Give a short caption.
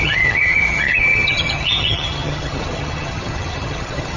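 Small birds singing.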